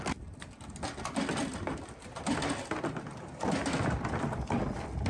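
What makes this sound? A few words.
rolling balls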